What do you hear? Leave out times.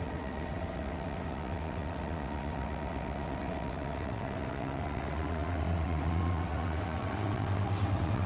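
Freightliner Class 66 diesel locomotive departing at the head of a long freight train.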